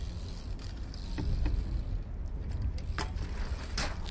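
BMX bike rolling over paving: a steady low rumble from the tyres, with a few sharp clicks and rattles from the bike, the clearest about two and a half and three and a half seconds in.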